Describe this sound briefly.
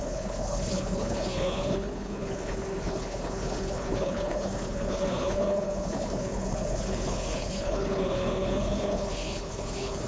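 Sumitomo crawler excavator working wet paddy mud with its bucket: the diesel engine runs steadily under load with a steady whine that wavers slightly in pitch.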